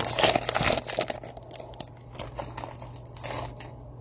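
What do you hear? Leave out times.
Foil wrapper of a Pokémon card booster pack crinkling and tearing as it is opened by hand.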